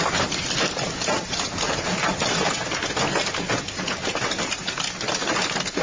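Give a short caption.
Hailstones pelting down in a storm: a dense, irregular clatter of small hard impacts.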